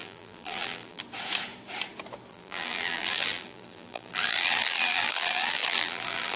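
Electric gear motors of a Combat Creatures Attacknid spider robot toy whirring in short bursts as it is driven. The loudest and longest run comes about four and a half to five and a half seconds in, with the whine's pitch sliding up and down, and there are scattered clicks.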